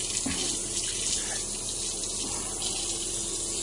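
Bathroom sink faucet running steadily while a razor is rinsed under it, with a faint knock about half a second in.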